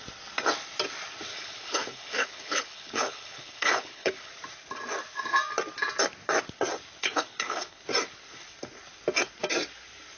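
A steel spoon stirs and scrapes a thick mustard masala paste in a metal kadai, clinking against the pan in irregular strokes two or three times a second, while the paste sizzles as the freshly added turmeric and chilli powder fry in.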